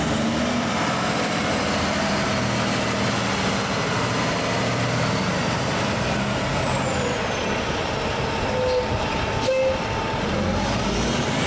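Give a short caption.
Cummins ISX 14.9-litre inline-six turbo diesel of a Mack CL733 semi tractor running as the truck drives, its engine note rising and dropping in pitch.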